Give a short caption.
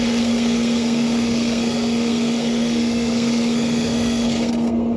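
Cordless drill spinning a flexible rotary brush rod through a dryer vent duct to clear a lint clog, with a vent-cleaning blower's steady drone underneath.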